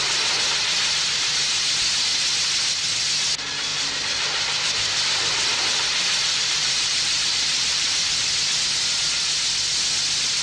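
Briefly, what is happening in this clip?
Sparkling wheel firework spinning and spraying sparks with a loud, steady hiss.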